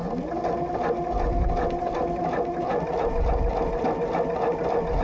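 Domestic sewing machine running steadily with a ruler foot, stitching a straight line of free-motion quilting. The motor's pitch rises just after the start as it picks up speed, then holds, with a quick regular ticking of the needle.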